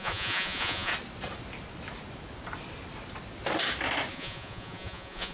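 Hands handling the paper of open Bibles: soft page rustles and light taps about half a second in. About three and a half seconds in comes a louder, brief crisp rustle with a few taps as a paper bookmark card and pencil are picked up and set down.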